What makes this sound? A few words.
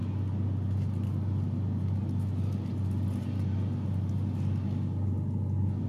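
motor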